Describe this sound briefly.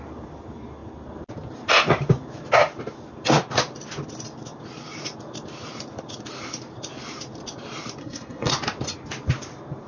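Kitchen food-preparation handling sounds.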